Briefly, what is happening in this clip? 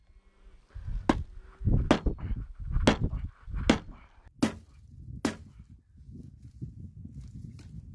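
Hatchet chopping a dry, dead branch: about a dozen sharp, uneven blows, with the dry wood cracking and splitting.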